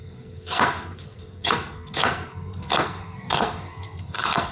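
Knife slicing half an onion on a wooden cutting board: six separate cuts, each a short knock of the blade onto the board, spaced unevenly about every half-second to second.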